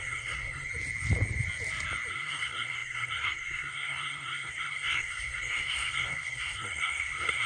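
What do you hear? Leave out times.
Night chorus of frogs calling over a steady high-pitched trill, with pulsing calls coming and going.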